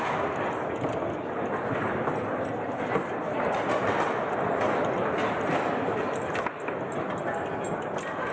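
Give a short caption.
Foosball match on a Lehmacher table: the ball and the plastic figures clack sharply and irregularly as shots are struck and blocked, over the steady chatter of many voices.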